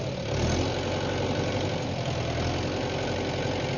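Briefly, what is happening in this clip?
Mahindra Yuvo tractor's diesel engine running steadily at low speed while its hydraulics tip the trailer and dump its load of soil.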